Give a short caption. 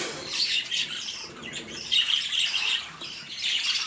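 A flock of budgerigars chattering without a break, a dense mix of quick chirps, warbles and squawks.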